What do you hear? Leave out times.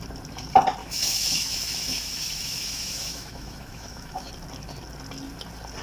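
Chicken stew in tomato sauce simmering in an open frying pan, bubbling softly.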